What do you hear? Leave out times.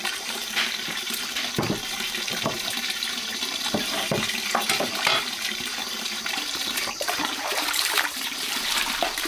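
Water splashing and sloshing in a plastic basin as a large fish is washed by hand, with many short splashes.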